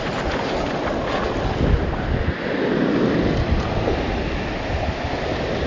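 Ocean surf washing up the beach, with wind buffeting the microphone in low rumbles.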